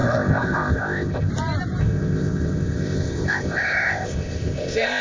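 Steady low rumble of street traffic and vehicle engines, with people's voices talking and calling out over it several times.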